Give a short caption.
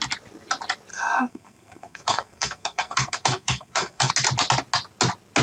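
Typing on a computer keyboard: a quick, irregular run of key clicks.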